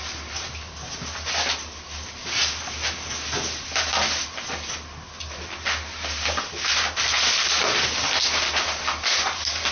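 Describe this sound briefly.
Cotton de Tulear puppies scuffling as they play, with scattered scratches, knocks and rustling.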